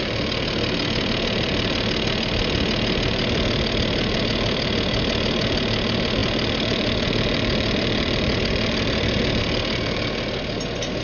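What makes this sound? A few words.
tractor engine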